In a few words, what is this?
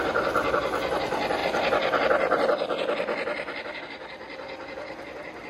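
model train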